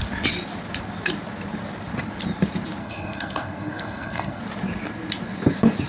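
Eating by hand: scattered soft clicks and smacks of chewing and of fingers working rice on ceramic plates, with two louder knocks near the end.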